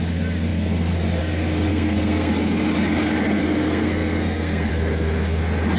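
Excavator's diesel engine running steadily, a low even drone that gets a little louder about one and a half seconds in.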